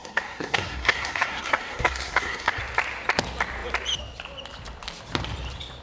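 Table tennis rally: the plastic ball clicks back and forth between bats and table about three times a second for roughly three seconds, then stops as the point ends. More ball clicks come near the end as the next point begins.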